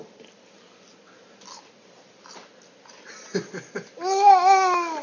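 A toddler's voice: a few quick breathy sounds, then about four seconds in one loud, drawn-out vocal squeal that wavers slightly in pitch and lasts about a second.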